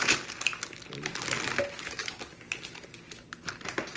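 Plastic snack packaging crinkling as it is handled and opened: a loud burst of crackling at first, then scattered crackles.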